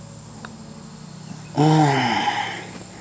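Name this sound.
human groan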